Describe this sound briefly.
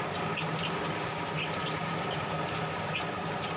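An old diesel engine running steadily, driving a grain-cleaning machine, with a steady high whine.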